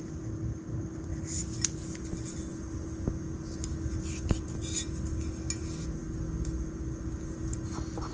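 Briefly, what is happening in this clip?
Handling noise of an old, heavily used Japanese nata axe head being turned in the hand: scattered light metallic clicks and taps over a steady low hum.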